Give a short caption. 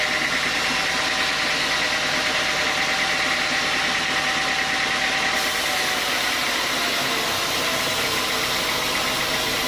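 Sawmill saws running steadily as timber is cut: a continuous machine drone with a steady whine.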